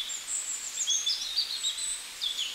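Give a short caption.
Small birds chirping and twittering in a quiet, dense chorus of short high calls that overlap throughout, over a faint background hiss.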